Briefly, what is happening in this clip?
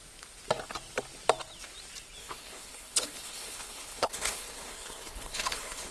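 Metal tongs clicking and tapping against a wire grill rack as chicken drumsticks are laid on it one at a time over a charcoal fire, with a steady hiss of meat beginning to sizzle on the hot grate.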